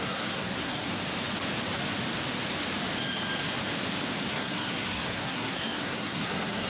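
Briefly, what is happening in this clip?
Steady wash of machine noise from a bottled-water production and carton-packing line, with conveyors and packing machines running.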